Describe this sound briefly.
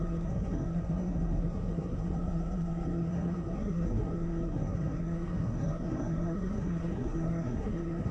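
Helicopter running steadily: a constant low drone from the rotors with a steady high whine from the turbine above it.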